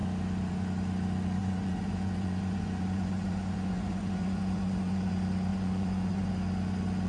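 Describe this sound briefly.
RED A03 V12 diesel engine of a DHC-2 Beaver running steadily and turning the propeller, heard from inside the cockpit: a steady low drone with an even pitch.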